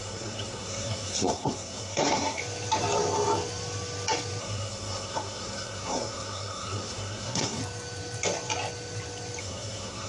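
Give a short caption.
Fried bitter gourd slices being handled on a tissue-lined steel plate.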